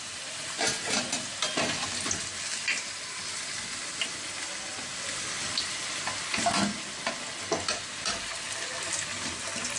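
Whole potatoes frying in hot oil in a steel pot, a steady sizzle. Scattered clinks and scrapes of a steel spoon against the pot come over it as the browned potatoes are lifted out.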